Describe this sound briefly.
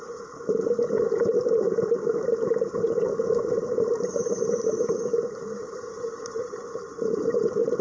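A scuba diver breathing through a regulator, heard underwater.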